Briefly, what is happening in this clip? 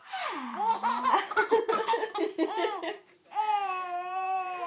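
Baby giggling in quick bursts of short laughs.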